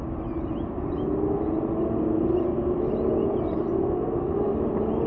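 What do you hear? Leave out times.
A 'Bumblebee' light-rail tram approaching along the track.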